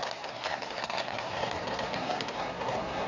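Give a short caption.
Hooves of a column of horses walking over brick paving: a steady, dense clatter of overlapping hoofbeats.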